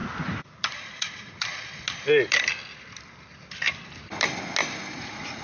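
Hammer striking a wooden fence post, about nine sharp knocks at uneven intervals, fastening a plastic electric-fence insulator to the post.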